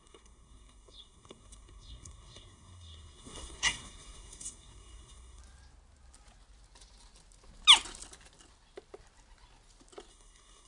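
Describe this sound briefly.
Crows and jackdaws at a wooden bird table, quiet apart from faint ticks and two short sharp knocks.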